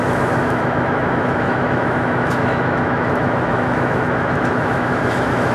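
KiHa 110-series diesel railcar engines idling at a standstill: a constant hum with a steady low tone, heard from inside a stopped carriage.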